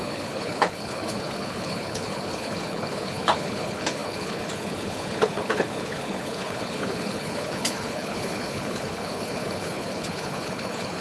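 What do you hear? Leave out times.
Steady cabin noise inside an Airbus A380 taxiing: an even hum and hiss from the engines and air conditioning.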